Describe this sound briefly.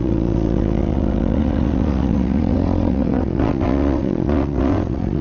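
Yamaha Raptor 700R sport quad's single-cylinder engine running under way on a dirt trail, its pitch rising and falling with the throttle.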